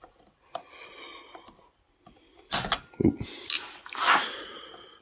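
Circlip pliers working the big circlip on a Stihl 038 Magnum chainsaw's clutch: a few sharp metallic clicks and scrapes, the loudest about two and a half seconds in.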